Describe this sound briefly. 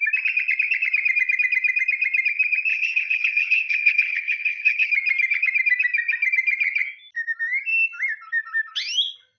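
Male white-rumped shama (murai batu) singing loudly: a run of sharp, sweeping whistled notes.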